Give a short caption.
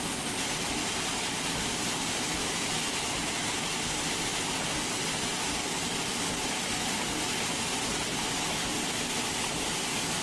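Stanier Black Five steam locomotive 45407 standing with steam blowing off from its safety valves.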